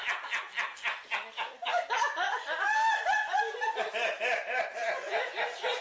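Laughter in quick repeated bursts of 'ha-ha' with a bouncing pitch, in response to the punchline of a joke.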